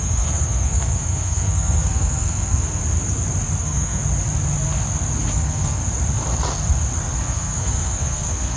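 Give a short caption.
A steady, high-pitched chorus of crickets and other insects.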